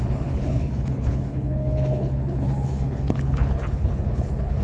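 Steady engine drone and road noise heard inside the cabin of a moving bus, with a few faint clicks or rattles a little past halfway.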